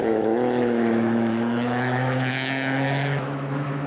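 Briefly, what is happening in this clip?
Rally car engines on a gravel stage.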